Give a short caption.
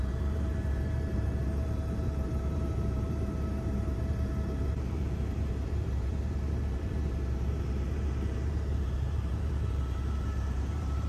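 Helicopter cabin noise in flight: a loud, steady deep drone from the rotor and engine, with a few faint steady whining tones over it.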